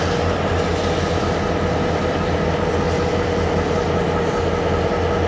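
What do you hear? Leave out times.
Diesel locomotive engine running with a steady, even hum and low throb.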